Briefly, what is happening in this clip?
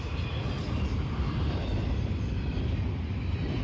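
Intermodal freight cars loaded with trailers and containers rolling past close by, a steady rush and rumble of steel wheels on rail with some high wheel squeal.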